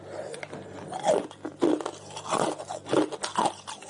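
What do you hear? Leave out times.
Hard ice being bitten and chewed close to the microphone.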